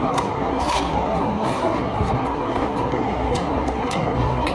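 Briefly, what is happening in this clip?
Eating by hand.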